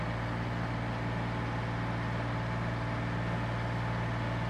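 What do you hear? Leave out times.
Engine running as a 70cc motorcycle tows a diesel tractor in gear to bump-start it and clear an airlock in its fuel system.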